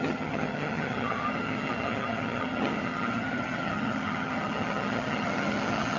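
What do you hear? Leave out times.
Diesel engines of a wheeled excavator and a farm tractor running steadily while the excavator loads soil into a tractor trolley, with a few sharp knocks.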